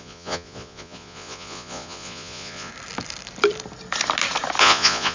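A clear plastic MRE ration-heater sleeve being handled: faint at first, then a cluster of crinkles and clicks about two thirds of the way in.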